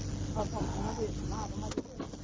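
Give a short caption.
Steady low hum of a fishing boat's engine running.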